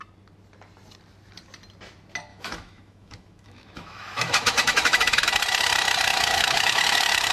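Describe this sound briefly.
A few light taps and clicks.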